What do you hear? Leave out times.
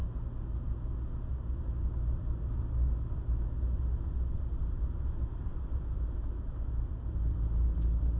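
Morris Minor Traveller's four-cylinder engine and road noise heard from inside the car on the move.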